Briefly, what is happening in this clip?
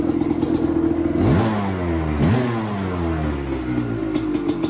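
Yamaha Tri-Z 250's two-stroke single-cylinder engine running at a steady fast idle.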